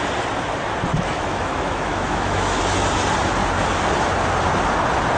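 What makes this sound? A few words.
wind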